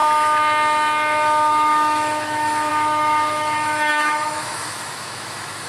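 Diesel freight locomotive's air horn, an MLW, sounding one long steady blast that cuts off about four seconds in; a faint steady rumble of the approaching train follows.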